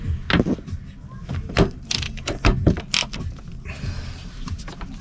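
Hand tool knocking and scraping at a fibreglassed-over chainplate bolt inside a sailboat's hull: a handful of irregular sharp clicks and knocks, the loudest near the middle.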